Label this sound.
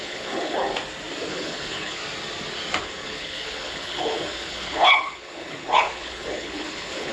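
dog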